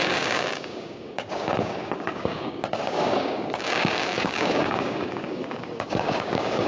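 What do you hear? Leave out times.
Aerial fireworks display: a rapid, irregular run of sharp bangs as shells launch and burst, with a hiss between them.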